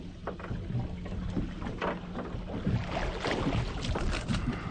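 Water splashing as a hooked fluke (summer flounder) thrashes at the surface beside the boat and is lifted out on the line. The splashing starts about two seconds in and grows louder toward the end, over a steady low hum.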